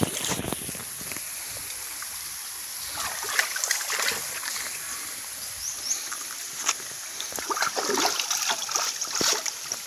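Water splashing and swishing in a shallow stream as hands rinse a cleaned fish, in uneven bursts over the steady run of the stream.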